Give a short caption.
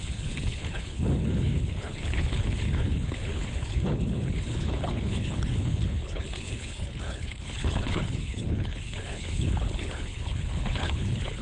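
Santa Cruz Megatower mountain bike riding fast down a dirt singletrack. Tyres rumble over the ground and the frame rattles and knocks over bumps.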